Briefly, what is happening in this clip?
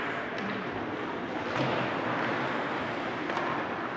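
Ice hockey being played on a rink: steady scraping of skates on the ice, with several short, sharp knocks of sticks, puck and boards.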